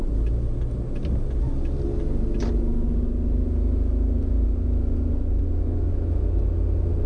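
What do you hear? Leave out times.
A vehicle driving along at a steady speed: a heavy rumble of wind and road noise with a steady engine drone.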